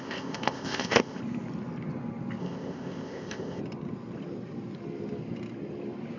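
Steady boat-motor hum over water and wind noise, slowly fading, with two sharp knocks about half a second in.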